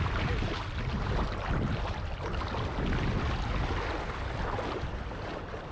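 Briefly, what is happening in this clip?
Wind rumbling on the microphone, with lake water sloshing and splashing around people wading through it.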